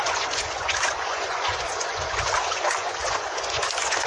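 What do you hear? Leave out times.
Water sloshing and splashing around a small outrigger fishing boat, a steady wash with many small clicks and ticks scattered through it.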